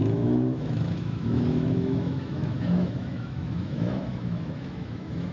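Street traffic: a motor vehicle engine running and revving close by, its pitch rising and falling.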